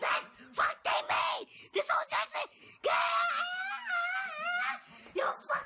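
Excited shouting voices: a few short yells, then one long wavering scream about two and a half seconds in that lasts nearly two seconds, then more short shouts near the end.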